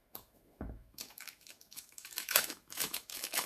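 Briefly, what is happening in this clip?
Scissors snipping the plastic shrink-wrap film on a small cardboard box, a soft knock.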